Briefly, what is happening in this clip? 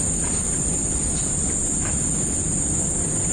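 Crickets trilling steadily at a high pitch, with scattered short bird chirps.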